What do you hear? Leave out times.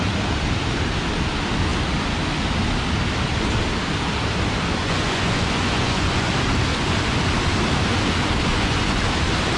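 Steady rush of water from Ravana Falls, a dense even hiss with no distinct events, growing gradually louder.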